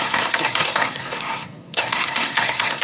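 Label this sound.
whisk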